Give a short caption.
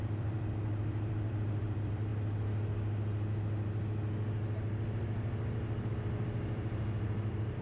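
Steady cabin drone of a Diamond DA62's Austro diesel engines and propellers in flight, heard inside the cockpit: a strong low hum with a few higher steady tones over even rushing noise, unchanging throughout.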